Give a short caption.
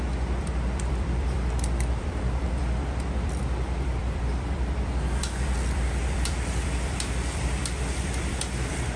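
Rhythmic clicking as a wrench turns back the adjuster of a Bendix air disc brake caliper to retract the pads.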